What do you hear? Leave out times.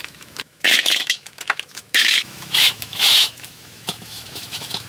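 Water splashing and sloshing in several short separate bursts, with scraping.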